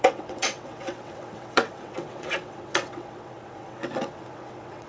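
Irregular sharp clicks and taps of hard plastic as a Ubiquiti UniFi access point and its snap-off back cover are handled while it is readied for its cable, with a last pair of clicks about four seconds in.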